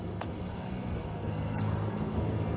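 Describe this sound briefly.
Street traffic with a car engine running close by: a steady low hum over road noise.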